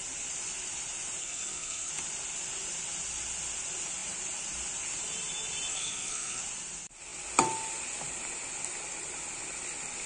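Balushahi dough rings deep-frying in hot oil in a steel pan: a steady sizzle. About three-quarters through the sizzle drops out for a moment, then comes one sharp knock with a short ring.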